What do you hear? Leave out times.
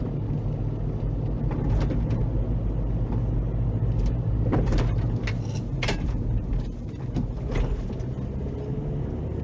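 Car cabin noise picked up by a dash cam: engine and tyre rumble with scattered knocks and clicks.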